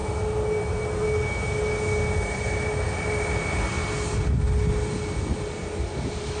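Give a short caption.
Jet aircraft engines running with a steady rumble and a steady whine.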